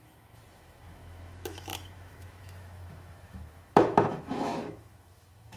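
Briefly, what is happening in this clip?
Kitchen handling sounds as milk is poured in a thin stream onto diced potatoes and butter in a glass bowl.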